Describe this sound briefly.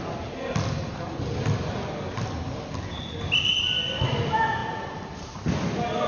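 A group jogging in sneakers across a hardwood gym floor.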